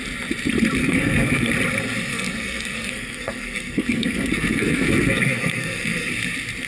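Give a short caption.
Scuba diver breathing underwater through a regulator.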